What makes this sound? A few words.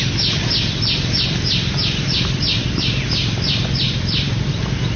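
bird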